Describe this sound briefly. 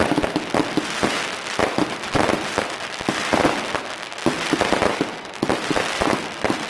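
Ornamental fireworks cakes (sierblokken) firing: a dense, continuous run of rapid shots, pops and crackle with no pause.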